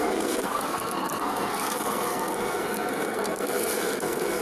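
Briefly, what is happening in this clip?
Brushed 550 electric motor and geared drivetrain of an HG P408 1/10 RC Humvee crawler, whining and clicking as it crawls slowly, with rattling and scraping from tyres and chassis on rocks and dry leaves.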